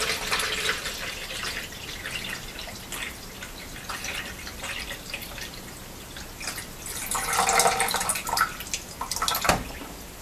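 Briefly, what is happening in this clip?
Water poured from a glass carafe into the reservoir of a Mainstays 12-cup drip coffee maker.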